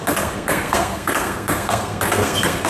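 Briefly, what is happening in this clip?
Table tennis ball clicking off rubber paddles and the tabletop in a continuous forehand-to-forehand drill: a fast, even run of sharp hits with no break.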